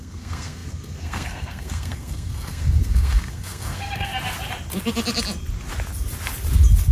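Young goat kids bleating: a short high bleat about four seconds in and a lower bleat about a second later. Low rumbles come around three seconds in and again near the end.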